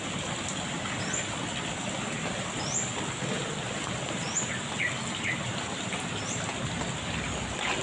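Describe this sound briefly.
Steady rain falling on a concrete drainage channel and the water in it, an even hiss throughout.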